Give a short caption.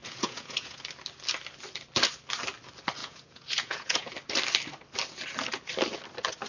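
Sheets of paper rustling and crinkling as they are handled, unfolded and shuffled.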